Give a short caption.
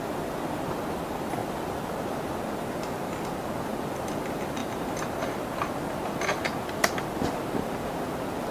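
Steady outdoor wind noise on the microphone, a constant rushing hiss.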